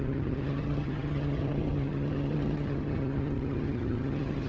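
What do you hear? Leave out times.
Honda CRF1100 Africa Twin's parallel-twin engine running under load, its revs rising and falling repeatedly as the bike is ridden off-road.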